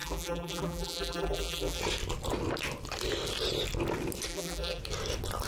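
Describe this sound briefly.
Close-miked chewing and crunching of sauce-glazed spicy fried chicken, a continuous run of crisp crackles from bite after bite.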